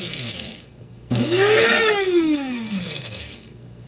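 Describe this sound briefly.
Electric blade coffee grinder pulsed with the lid pressed down, grinding dried rosemary to powder: the motor whirs up to speed and winds down as the lid is released, in short bursts.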